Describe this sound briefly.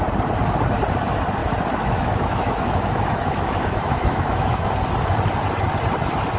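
Steady engine and tyre noise of a road vehicle driving across a bridge.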